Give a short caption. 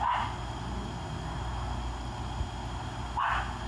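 A dog barking a few short barks.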